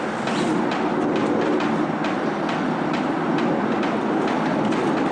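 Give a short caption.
A steel shovel digging and scraping into loose soil.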